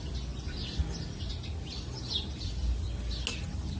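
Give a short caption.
Small birds chirping continually in quick, high calls, over a low background rumble, with a few sharp clicks scattered through.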